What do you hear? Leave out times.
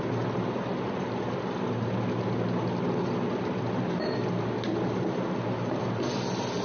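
Wooden spatula stirring chicken gravy in an electric rice cooker's inner pot, scraping and tapping against the pot several times over a steady sizzling, bubbling hiss as the chicken cooks.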